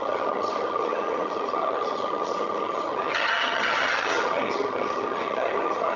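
Steady gym background din, broken about three seconds in by a sudden loud metal clatter of weights lasting about a second.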